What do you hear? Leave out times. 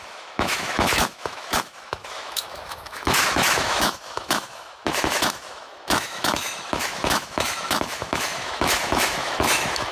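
Semi-automatic pistol firing a long run of sharp shots in quick strings, with short pauses between them as the shooter moves from position to position.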